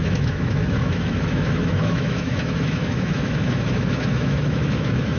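Kubota DC-105X combine harvester running steadily at working speed: its diesel engine drones under load, with the clatter and rush of the cutting and threshing machinery on top.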